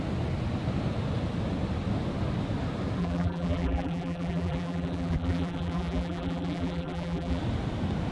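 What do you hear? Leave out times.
Muddy floodwater rushing and cascading down over boulders, a steady loud rush of water.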